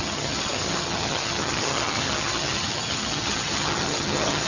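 Heavy storm rain pouring onto a boat's deck and the sea, a steady hiss. A low steady hum sits beneath it and drops away about four seconds in.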